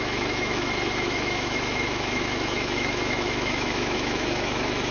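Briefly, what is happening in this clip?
Small gasoline engine of a Woodland Mills HM122 portable bandsaw mill running steadily under load while its band blade saws through an eastern red cedar log.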